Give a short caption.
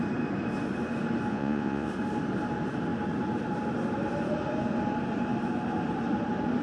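Inside a Gwangju Metro Line 1 subway car as it pulls out of a station and gathers speed into the tunnel.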